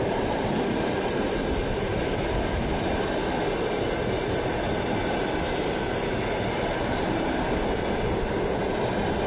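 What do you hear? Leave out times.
Sleeper coaches of a long-distance passenger train rolling past at speed close by: a loud, steady rumble of wheels on the rails.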